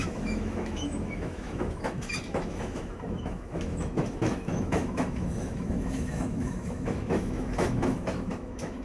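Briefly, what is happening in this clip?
Running sound from inside a JR 485 series 3000-subseries electric motor car (MoHa 485-3031) under way: a steady rumble with a faint motor hum, and wheels clacking irregularly over rail joints.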